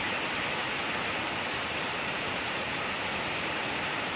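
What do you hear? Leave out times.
Heavy rain falling in a steady downpour.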